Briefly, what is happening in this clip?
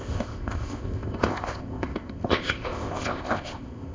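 A page of a picture book being turned by hand.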